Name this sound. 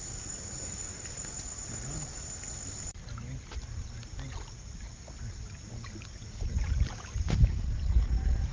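insects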